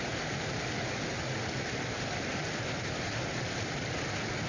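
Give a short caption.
Steady rush of river water pouring over a low weir, an even noise that does not change.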